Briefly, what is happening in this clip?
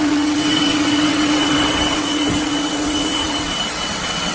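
Lefant robot vacuum cleaner started by its button.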